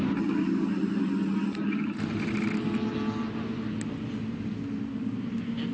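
A racing motorcycle's engine running steadily at low revs as the bike rolls slowly across grass. The note drops a little about two seconds in, then holds steady.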